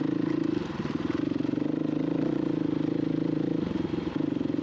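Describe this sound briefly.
Dirt bike engine running under load on a rocky trail.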